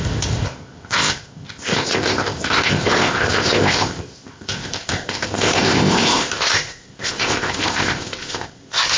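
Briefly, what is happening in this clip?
A hand spray bottle misting frozen dumplings in a paper-lined air fryer basket, in a series of hissing sprays, some long and many short ones in quick runs.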